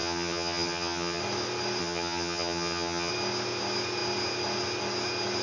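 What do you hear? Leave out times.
Bosch Compact Kitchen Machine stand mixer running at a steady speed, its motor whining as the whisks beat cake batter.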